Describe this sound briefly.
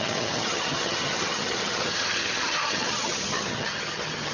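Tyre-factory machinery running.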